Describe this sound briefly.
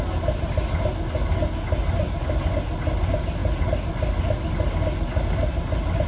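Small diesel shunting locomotive's engine running steadily, with a fast, even exhaust beat over a low rumble.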